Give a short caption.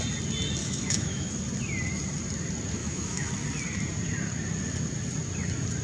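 Outdoor ambience: a steady low rumble and a steady high-pitched whine.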